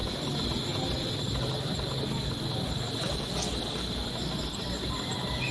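Insects droning in a steady, high-pitched chorus, with a single faint click about two-thirds of the way through.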